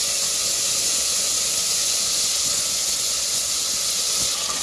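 Fresh coriander and mint leaves sizzling in hot oil with whole spices in an aluminium pressure cooker, the tempering for bagara rice: a steady, loud hiss.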